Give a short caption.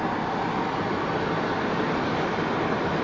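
Steady road and engine noise inside a moving car's cabin.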